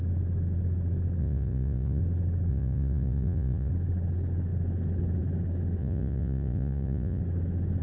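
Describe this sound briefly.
Helicopter cabin noise: the steady low drone of the rotor and engine, unbroken throughout.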